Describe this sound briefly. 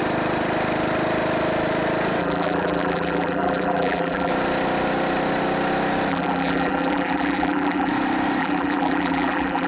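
Phatmoto Rover gas bicycle's small four-stroke engine running under way on the road.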